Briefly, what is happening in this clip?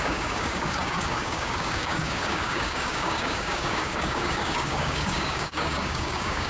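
Steady rain falling on forest foliage, with scattered louder drips.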